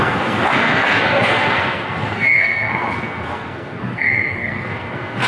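Ice hockey referee's whistle blown twice in the middle, two short steady blasts. Around them are the scrapes and knocks of play on the ice, with a sharp burst near the start and another near the end.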